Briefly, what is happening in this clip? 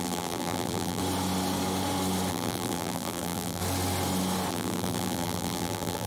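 John Deere X724 garden tractor's engine running steadily while mowing, the mower deck blades spinning and cutting grass.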